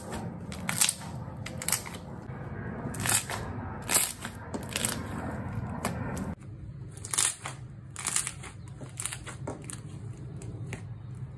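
Clicky slime being squeezed and kneaded by hand, giving irregular sharp clicks and pops. A low hum underneath stops a little past halfway.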